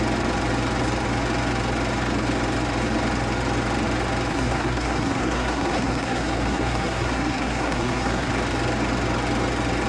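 Allis-Chalmers WD-45 tractor's four-cylinder engine running steadily at an even speed.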